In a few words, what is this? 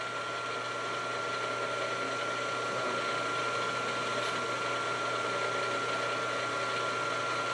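milling machine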